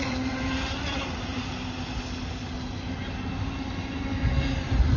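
RC speedboat's motor whining steadily as the boat runs across the pond, with low rumbling bursts near the end.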